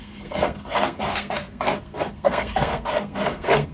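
A painting tool scratching across textured acrylic paint in quick, short strokes, about three or four a second, as line work is sketched over the painting.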